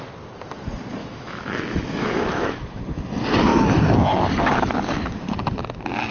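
Snowboard edges carving and scraping across hard, icy snow as a racer passes close by. The hiss swells, is loudest about halfway through, then fades as the rider moves away.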